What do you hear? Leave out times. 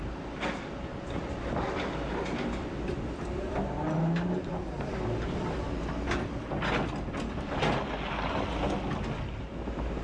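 Kobelco hydraulic excavator's diesel engine running steadily under load, with irregular knocks and clatter as its bucket works among boulders and rock strikes rock.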